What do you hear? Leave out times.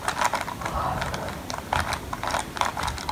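A plastic 3x3 speed cube being turned by hand.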